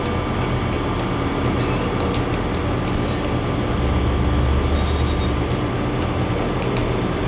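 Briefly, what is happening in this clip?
Red-bellied woodpecker pecking at suet in a wire cage feeder: a few scattered sharp knocks.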